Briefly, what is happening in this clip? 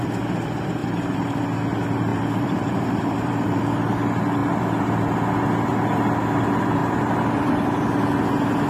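New Holland 8070 rice combine harvester running steadily while harvesting in the field: a loud, even engine and machinery drone with a constant hum.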